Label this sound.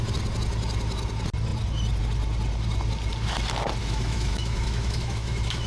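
car crushing toys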